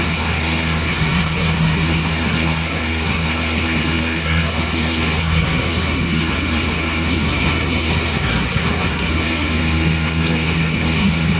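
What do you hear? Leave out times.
Cessna 172's piston engine and propeller droning steadily in flight, with wind rushing over the wing-mounted camera.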